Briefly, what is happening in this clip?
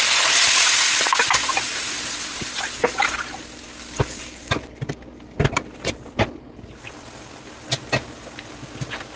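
Spaghetti sauce poured from a pot into a hot ceramic-coated frying pan of bacon-wrapped spaghetti bundles.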